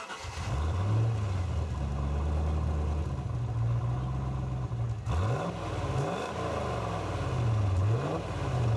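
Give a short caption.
1995 Land Rover Discovery's 3.9-litre V8 (V8i) running through its exhaust with the centre silencer removed.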